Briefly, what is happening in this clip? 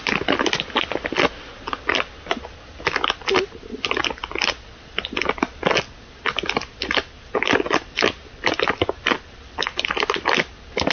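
Dry block of uncooked Nongshim Ansungtangmyun instant ramen being crushed by hand inside its sealed plastic packet. Runs of sharp crackling and crunching come in clusters, with short pauses between them.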